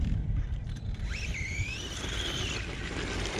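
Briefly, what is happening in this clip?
Brushless electric motor and drivetrain of a Redcat Volcano EPX Pro RC truck whining, rising and falling in pitch as the truck accelerates and slows on dirt, over a steady low rumble, with a few sharp clicks early on.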